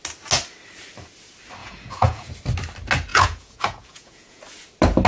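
Plastic clicks and knocks from an airsoft rifle's body being fitted back together by hand, with a louder clunk near the end.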